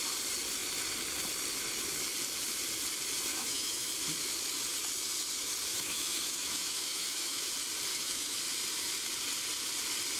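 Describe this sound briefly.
Bacon frying in a frying pan on a camping gas stove.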